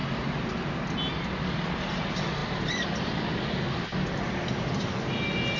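A steady low rumble with a few brief, faint high chirps from budgerigars: one about a second in, one around three seconds, and a short run near the end.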